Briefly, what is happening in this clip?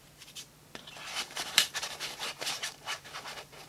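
A Mora fixed-blade knife in its plastic sheath scraping and rubbing against the pack's nylon fabric and shock cord as it is worked into the sleeve.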